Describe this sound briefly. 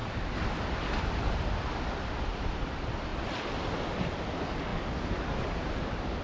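Ocean surf washing onto the beach, with wind rumbling on the microphone.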